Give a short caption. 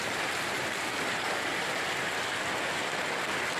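Rain falling steadily onto a road and foliage, growing heavier and louder throughout.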